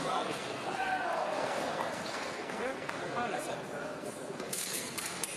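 Foil fencing bout in a large echoing hall: footwork thuds on the piste under voices, then a quick cluster of sharp metallic clicks about four and a half seconds in as the foil blades meet.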